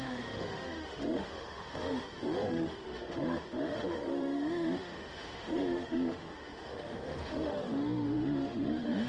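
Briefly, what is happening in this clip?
Two-stroke enduro motorcycle engine revving up and down over and over as the bike is ridden along a rough dirt trail.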